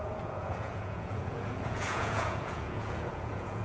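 Restaurant ambience: a steady low hum under a noisy background, with a brief swell of rushing noise about two seconds in.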